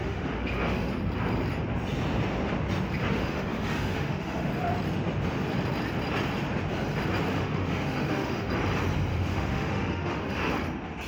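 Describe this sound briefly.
Container freight train wagons rolling past close by, a steady heavy rumble with repeated clacks of wheels over rail joints.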